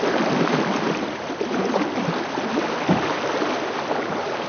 pope sailing wake
wake of a metallic sailing barge, low speed, close up.
Recorded at the pope.
small waves.
No motor
Arcachon, France, 2021.
Recorded with schoeps MS
recorded on Sounddevice 633
waves, sea, fifeld-recording, water, movement, stern